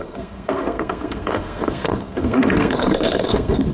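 A tool case full of metal sockets and spanners being handled and opened on a workbench: a run of knocks and clinks, with the loose tools rattling and clattering inside, busiest a little after halfway.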